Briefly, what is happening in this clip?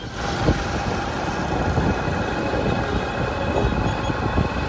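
Diesel backhoe loader driving along a tarmac road, its engine running steadily with tyre and road noise, heard from a vehicle moving alongside. The sound jumps abruptly a few times.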